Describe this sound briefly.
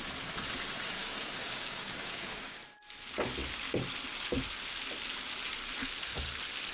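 Steady rush of falling water from a small waterfall spilling over a stone wall, heard in several shots.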